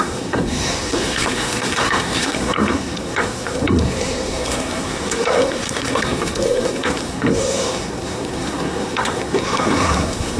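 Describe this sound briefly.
A 10-ton railroad track jack being pumped by its long steel handle to lift a shipping container: irregular metallic clicks and knocks from the jack's mechanism.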